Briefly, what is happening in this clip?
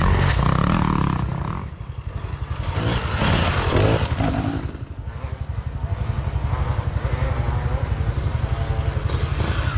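Dirt bike engines revving hard as several riders come past one after another, each swelling and fading, with the pitch rising and falling through the gears.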